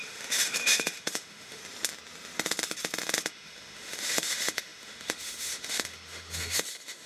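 Eastwood MIG250 spray-transfer MIG welding arc on steel plate: a steady hiss with irregular crackles and pops. The smooth hiss is the sign that the wire is spraying properly.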